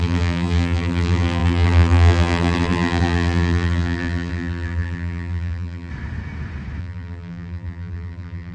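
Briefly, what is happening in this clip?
Freight train of covered hopper cars rolling past, its wheels rumbling steadily on the rails.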